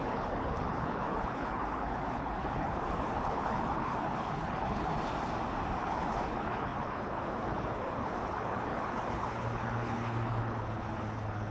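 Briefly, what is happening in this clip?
Road traffic.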